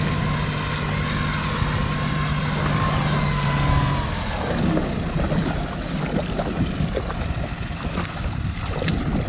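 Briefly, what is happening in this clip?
Wind buffeting the microphone over the distant drone of a John Deere tractor's diesel engine plowing under load.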